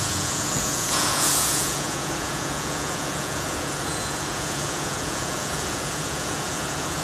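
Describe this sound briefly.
Thermoforming vacuum packaging machine running with a steady mechanical hum.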